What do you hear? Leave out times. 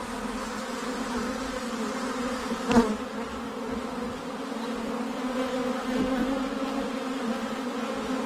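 Honeybees of a colony on orientation flights, buzzing in a steady, dense hum around the hive entrance.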